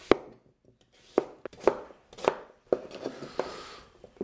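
Kitchen knife dicing a raw swede (rutabaga) on a plastic chopping board: sharp separate knocks as the blade goes through the firm root and hits the board, about one every half second to second, with soft scraping between.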